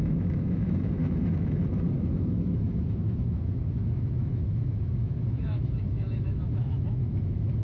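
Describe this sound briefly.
Airliner cabin noise in flight: a loud, steady low rumble of jet engines and airflow.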